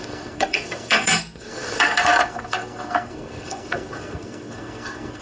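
Metal clinks and clatter of a spanner and a lambda sensor being handled over a steel lift table as the sensor is fitted into its bung on a titanium exhaust header. A cluster of sharp, ringing clinks comes in the first two and a half seconds, then lighter taps.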